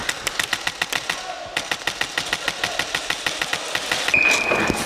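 Airsoft electric rifle (AEG) firing on full auto in two long bursts of evenly spaced shots, about eight or nine a second, with a short break about one and a half seconds in.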